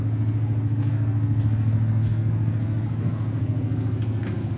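Engines of modified off-road pickup trucks idling in line: a loud, steady low rumble.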